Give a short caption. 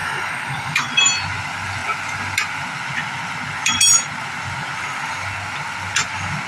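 Scattered sharp metallic clinks, about seven, irregularly spaced, each ringing briefly: steel striking steel during railway track relaying. Under them runs a steady high hiss.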